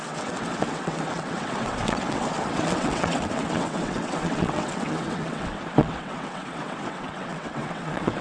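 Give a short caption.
Electric fat-tire bike riding through shallow snow.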